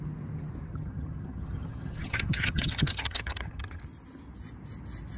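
Aerosol spray paint can shaken hard, its mixing ball rattling rapidly for about a second and a half. A few moments later come several short hisses of paint sprayed from the can.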